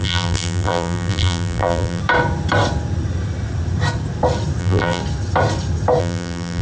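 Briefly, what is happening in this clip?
Fenugreek seeds crackling in hot oil in a frying pan.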